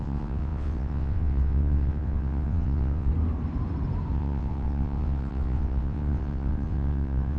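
A distant engine running: a steady low rumble with a faint whine that slowly falls and then rises again.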